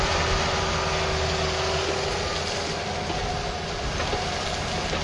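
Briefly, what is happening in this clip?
Takeuchi TB260 compact excavator's diesel engine running steadily with a high steady whine over it, while its bucket scrapes and spreads gravel.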